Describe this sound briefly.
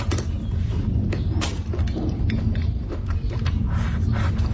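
Close-miked chewing and mouth sounds of a person eating blistered green peppers (tiger-skin peppers) with fermented black beans: many quick, irregular wet clicks and smacks, over a steady low hum.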